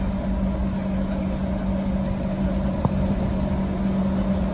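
Boeing 737-800 cabin noise while taxiing, with the CFM56-7B engines at idle: a steady hum over a low rumble. A single brief click about three seconds in.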